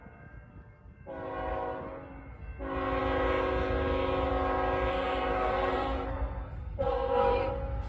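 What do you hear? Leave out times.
Freight train's air horn sounding a chord in four blasts for a grade crossing.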